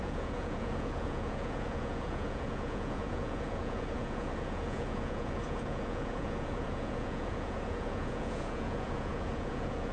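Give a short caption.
Mercedes-Benz O408 bus under way, heard from inside the passenger cabin: steady diesel engine and road noise with a constant hum.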